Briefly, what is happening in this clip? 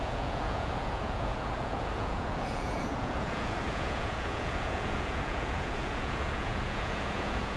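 Steady road noise of a car being driven: tyre and engine rumble, heaviest in the low end.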